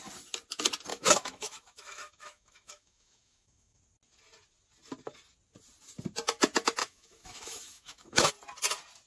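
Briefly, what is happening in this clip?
Hands handling cat-shaped slime containers.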